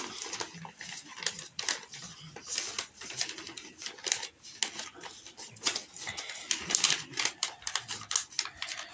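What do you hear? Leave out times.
A sheet of paper being folded and creased by hand: quick, crisp rustles and clicks.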